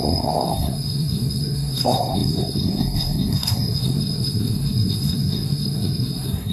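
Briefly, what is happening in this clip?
Crickets calling.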